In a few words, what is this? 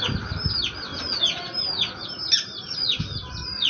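parrot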